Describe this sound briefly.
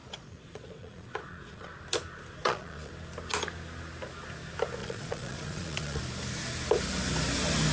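Scattered sharp clicks and taps of hand tools on the air filter housing's cover screws.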